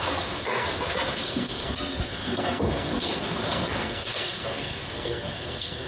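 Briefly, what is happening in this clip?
Kitchen clatter.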